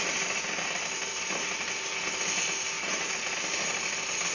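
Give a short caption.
E6010 stick-welding arc (3/32-inch rod at 80 A DCEP) burning on mild steel plate.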